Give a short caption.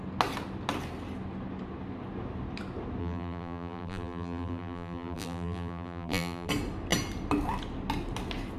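Metal spoon scraping and clinking against a stainless steel bowl while eating, in irregular clusters of sharp clinks, over steady background noise.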